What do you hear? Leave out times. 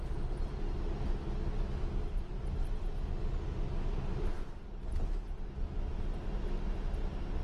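Interior sound of a 2015 Gillig Advantage transit bus under way: the engine and drivetrain running steadily over a constant hum of road noise.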